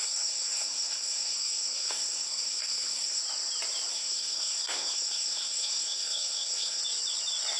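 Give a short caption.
A steady, high-pitched chorus of insects, with a fast pulsing trill that comes and goes over it. Now and then large banana leaves rustle as they are lifted and laid down, with a couple of light clicks.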